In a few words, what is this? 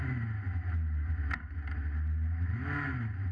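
race car engine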